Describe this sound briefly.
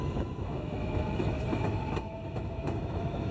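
An R142A subway train accelerating out of the station. Its electric propulsion whine rises in several pitches at once as it pulls away.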